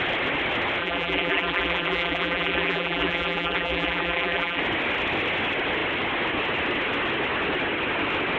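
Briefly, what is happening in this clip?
Steady, loud rush of river water pouring over a weir.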